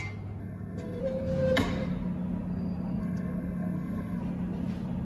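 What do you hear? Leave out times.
A steady low hum.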